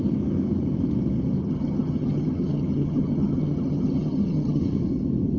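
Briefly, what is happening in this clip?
Gas burner of a scrap-copper melting furnace running steadily at full heat, a loud, deep, even rushing noise.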